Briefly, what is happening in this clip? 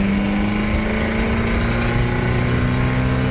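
Mini stock race car's four-cylinder engine heard from inside the cockpit under racing load, its note repeatedly rising and falling as the driver comes on and off the throttle.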